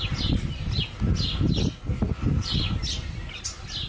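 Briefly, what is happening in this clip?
Small birds chirping in quick, repeated high notes throughout, over an uneven low rumble.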